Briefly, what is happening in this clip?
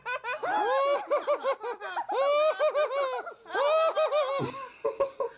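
Several people taking turns laughing loudly in put-on laughs, each a run of quick, evenly spaced "ha" syllables. The laugh changes abruptly a few times as one laugher replaces another.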